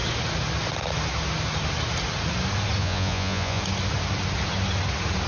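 L.T. Wright Pronghorn knife whittling a dried black cherry stick: faint clicks and scrapes of the blade taking small cuts, over a steady low hum. A brief squeak about half a second in.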